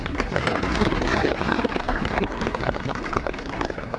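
Audience applauding, many hands clapping at once and thinning out a little near the end.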